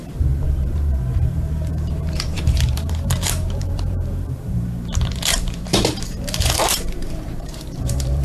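A foil trading-card pack wrapper being torn open and crinkled by hand. The tearing comes in short rustles about two and a half to three and a half seconds in, and the loudest tearing about five and a half to seven seconds in.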